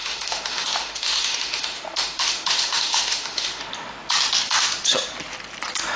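Typing on a computer keyboard: a quick run of light keystrokes, then a few louder, separate key clicks near the end.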